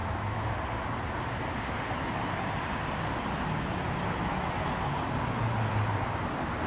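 Steady road-traffic and urban background noise with a low hum that swells and fades.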